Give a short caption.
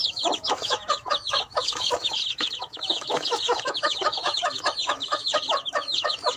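A flock of young chicks cheeping continuously, many high-pitched peeps overlapping, with a rapid patter of short clicks as they peck and scratch at food in a plastic tray.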